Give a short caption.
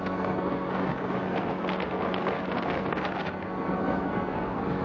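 Boat's outboard motor running at speed with a steady tone, over wind and water rush.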